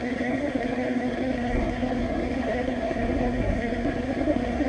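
Steady mechanical hum of a running Mojack Pitmaster Q3 pellet grill, its draft fan blowing air into the firepot as the temperature is turned up to 325.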